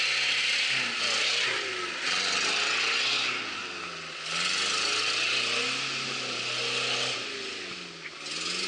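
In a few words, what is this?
car engine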